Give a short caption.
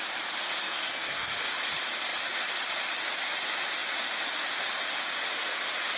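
Small waterfall spilling down a rock face.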